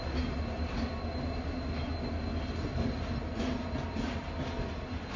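Slow-moving freight train of flat wagons rolling along the track with a steady low rumble, and a few sharp wheel clicks in the second half.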